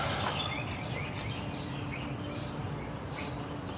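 Songbirds chirping in short, scattered calls over a steady outdoor background hiss.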